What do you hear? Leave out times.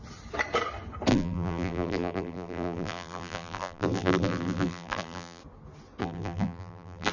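Toilet cleaning: a toilet brush scrubbing the foamy bowl, and a small flat mop scraping over the tile floor, in uneven strokes.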